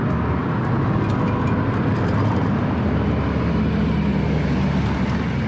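Road traffic driving past: cars and a minivan going by, a steady rush of engine and tyre noise.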